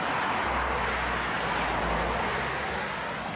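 A road vehicle passing by, its engine rumble and tyre noise building, loudest in the middle, then fading away.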